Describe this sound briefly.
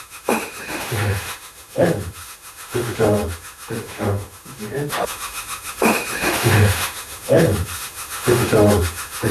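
Spirit box (radio-sweep ghost box) scanning.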